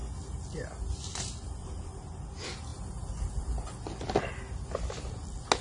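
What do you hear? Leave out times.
Small handling noises of clear plastic seed cases being picked up and opened: scattered light clicks and rattles.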